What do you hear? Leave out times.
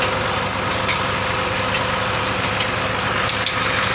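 Diesel tractor engine running steadily at constant speed.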